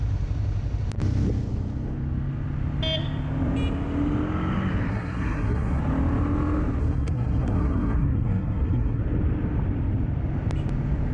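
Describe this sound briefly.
Motorcycle engine running with wind and road noise while riding in traffic.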